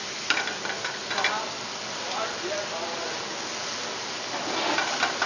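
Mushrooms sizzling in very hot, smoking oil in a stainless steel sauté pan, searing to brown; the pan is tossed once at the start.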